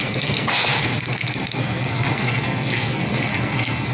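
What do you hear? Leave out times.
Steady low mechanical hum of a grocery store's background.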